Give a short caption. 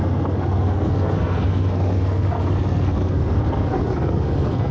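Bagger motorcycle's engine running steadily while riding at road speed, with wind and road noise over it.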